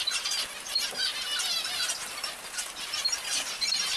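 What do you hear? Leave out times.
A flock of zebra finches calling.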